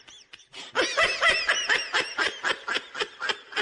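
A person laughing: a quiet snicker, then a steady run of quick, breathy laugh pulses, about four or five a second, from about half a second in.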